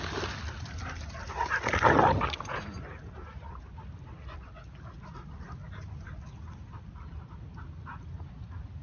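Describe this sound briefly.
Several dogs splashing as they run and swim in shallow pond water, with occasional barks.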